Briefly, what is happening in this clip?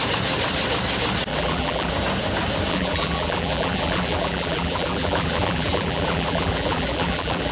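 Old frame saw (gang saw) driven by a stationary Bukh engine, running with a regular clatter and ticking.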